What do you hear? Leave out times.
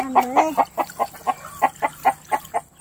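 Chickens clucking: a few short drawn-out calls.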